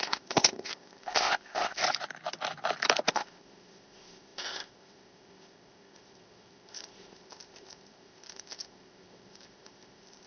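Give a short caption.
Close handling of clear plastic storage containers of dried treats.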